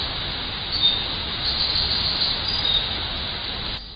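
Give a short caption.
Wild birds giving short, high chirps and calls over the steady hiss of a trail camera's microphone.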